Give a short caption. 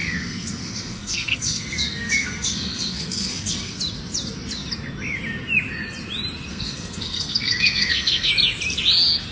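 Birds chirping and singing rapid trills.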